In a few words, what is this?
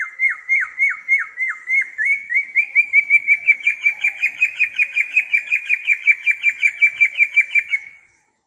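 cockatiel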